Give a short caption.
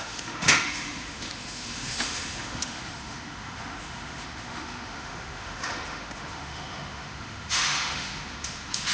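Workshop work noise.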